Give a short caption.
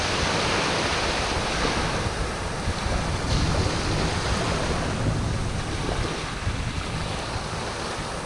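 Small waves breaking and washing up over a shingle beach, the surf swelling and easing with each wave. Wind buffets the microphone throughout.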